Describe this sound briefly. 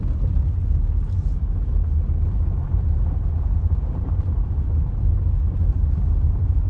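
Car driving along a gravel dirt road, heard from inside the cabin: a steady low rumble of tyres and engine.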